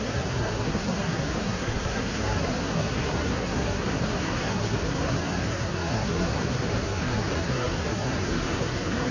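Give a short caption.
The Sorgue river rushing over a low weir and through white-water rapids.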